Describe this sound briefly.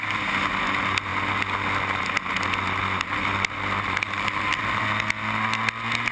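Formula BMW single-seater's 1.2-litre four-cylinder engine heard from the cockpit at racing speed. It holds a high steady pitch on a straight.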